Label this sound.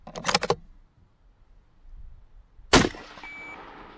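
rifle shot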